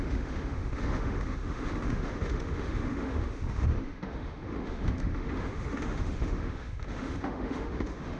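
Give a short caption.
Norco Range full-suspension enduro mountain bike descending a dirt trail at speed: knobby tyres rolling over dirt and rocks.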